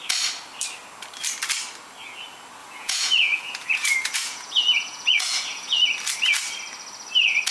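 Airstrike 240 airsoft pistol firing BBs: a series of sharp snaps, some single and some in quick clusters, about one a second. A bird chirps repeatedly behind the shots.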